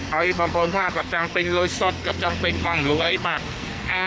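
A person speaking continuously, with a steady low hum underneath.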